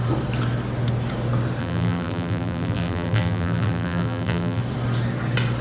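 A man biting into and chewing a burger, with scattered soft clicks of chewing and mouth sounds over a steady low hum.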